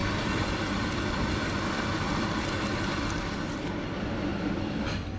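Franke bean-to-cup coffee machine running its caffè latte cycle: a loud, steady mechanical whirr that thins out about four seconds in, with a click just after five seconds.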